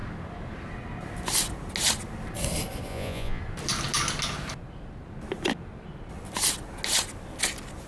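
Light clinks and taps of a metal spoon stirring in a porcelain coffee cup, then hands handling a glass snow-globe sugar bowl: about ten short, sharp clicks spaced unevenly, with some soft rustling in between.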